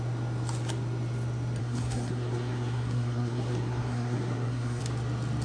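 Plastic cling film crinkling faintly a few times as hands smooth it down onto a bowl of cream, over a steady low hum.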